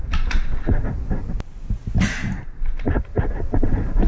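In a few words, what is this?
breathing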